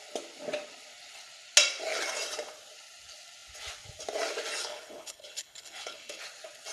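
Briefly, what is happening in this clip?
Metal spoon stirring and scraping chunks of beef in an aluminium pot, in irregular strokes over a steady sizzle. Sharp clinks of the spoon against the pot come now and then.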